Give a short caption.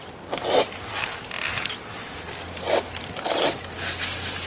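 Hand-unscrewing a scooter's engine oil drain plug over a plastic drain pan.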